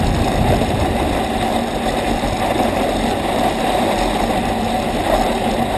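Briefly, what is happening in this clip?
Steady rumble and hiss of a ski bike's skis sliding over groomed snow while it is towed up a T-bar lift, with a light rattle of the frame.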